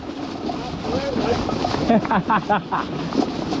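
Steady rushing noise of a gravel bike rolling along a rough dirt track, with wind on the microphone. A man's voice talks briefly partway through.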